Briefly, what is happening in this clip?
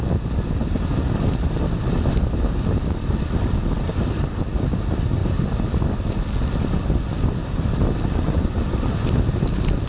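Steady low wind rumble buffeting the microphone of a camera carried on a moving bicycle, with a few faint clicks.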